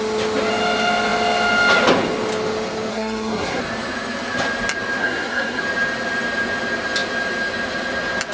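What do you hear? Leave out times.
Yushin RAII-a-800S full-servo traverse take-out robot and its injection moulding machine running in a large exhibition hall.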